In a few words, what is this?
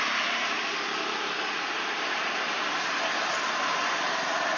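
traffic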